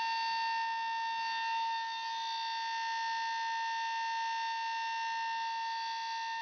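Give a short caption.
Sterling M10 civil defense siren sounding a loud steady tone during a siren test.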